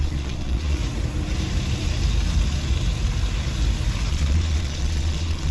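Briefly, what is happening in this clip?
Car driving on a wet, slushy road, heard from inside the cabin.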